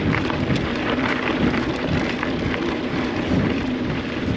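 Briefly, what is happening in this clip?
A mountain bike riding a dirt trail: wind rushing over the microphone and tyre noise, with scattered clicks and rattles from the bike.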